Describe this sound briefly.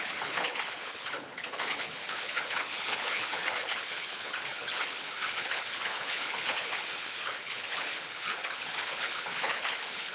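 Automatic junction-box assembly machine running steadily: vibratory bowl feeders rattling small metal parts, with a hiss of air and a dense patter of small clicks throughout.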